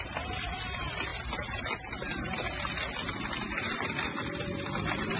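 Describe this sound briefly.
Large tyre fire burning: a steady rushing noise of the flames, broken by many sharp crackles and pops.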